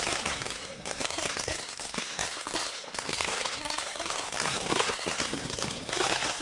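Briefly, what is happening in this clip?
Fireworks crackling and popping without a break, a dense rapid crackle of many small reports.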